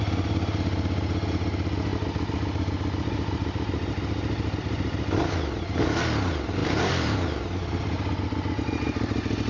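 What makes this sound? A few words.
motorcycle engine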